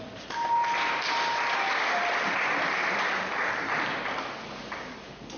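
Congregation clapping, a dense run of applause that eases off near the end.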